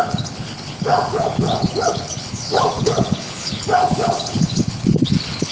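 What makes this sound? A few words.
animal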